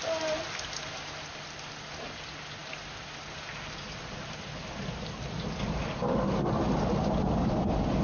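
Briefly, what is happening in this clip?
Rain falling.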